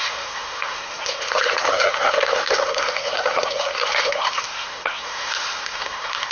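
Water being poured, a trickling pour lasting about three seconds, with sharp clicks and taps before and after it.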